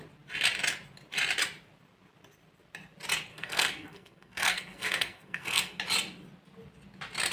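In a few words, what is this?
clay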